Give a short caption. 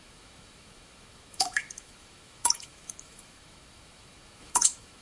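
Water droplets falling into still water.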